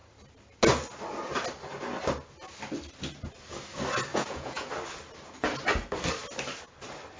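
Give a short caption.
Cardboard shipping box being opened by hand: packing tape cut and pulled, flaps scraping and bending open.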